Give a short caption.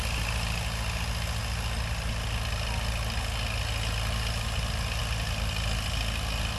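Antique farm tractor engine running steadily under heavy load as it pulls a weight-transfer sled down the track at slow, even speed.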